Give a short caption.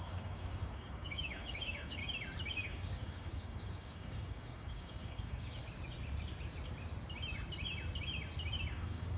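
A steady high-pitched insect drone, like crickets or katydids, runs over a low background rumble.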